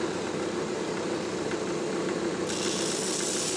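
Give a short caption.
Shoe finishing machine running, its spinning sanding wheel grinding the edge of a new leather boot sole with a steady, loud rasp.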